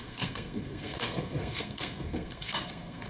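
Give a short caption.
Playing cards dealt face up one by one onto a pile, each landing with a sharp snap, about five in an even rhythm with lighter card-handling ticks between.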